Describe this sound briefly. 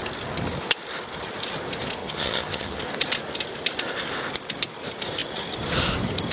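Wind rushing over an earpiece microphone on a moving recumbent bicycle.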